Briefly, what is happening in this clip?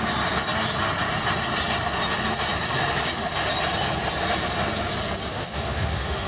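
Crawler bulldozer tracks squealing and clanking over a steady diesel engine rumble, with a few short rising squeaks.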